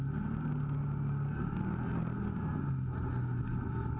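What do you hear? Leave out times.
Kawasaki KVF 650 ATV engine running under way on a dirt trail, its pitch rising and falling repeatedly with the throttle.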